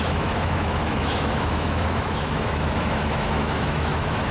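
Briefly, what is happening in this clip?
Steady low mechanical drone that holds unchanged throughout.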